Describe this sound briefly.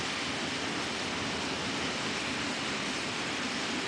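Long freight train of high-sided open wagons rolling steadily past, a continuous, even noise of steel wheels running on the rails.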